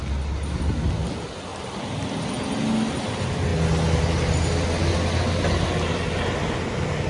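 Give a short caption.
Heavy emergency-vehicle traffic on the street.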